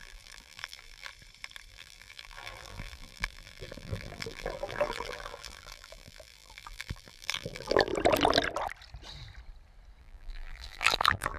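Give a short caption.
Water gurgling and sloshing as heard by an underwater camera.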